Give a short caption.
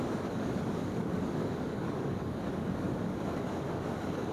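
Steady rush of wind over the microphone from riding a motor scooter at speed, a dull even roar with no clear engine note above it, swelling slightly a couple of times.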